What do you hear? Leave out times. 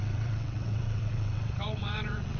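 Four-wheeler (ATV) engine running at a steady pace while riding, a low even drone throughout, with a man's voice talking over it at intervals.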